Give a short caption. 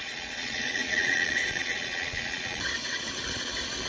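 Turbo torch flame hissing steadily while brazing a new filter drier into the copper refrigerant line.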